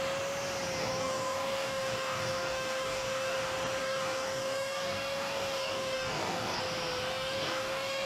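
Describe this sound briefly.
Angle grinder running on a steel box-section beam of the stand, a steady whine whose pitch dips slightly now and then.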